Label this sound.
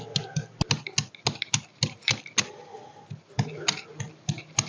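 mortar and pestle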